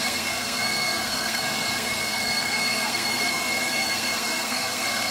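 KitchenAid Professional HD stand mixer running steadily as it drives the pasta press attachment: a constant motor hum with a steady high whine.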